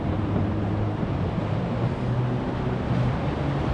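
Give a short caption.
Whitewater rapids rushing steadily around a river sweep boat, with wind on the microphone.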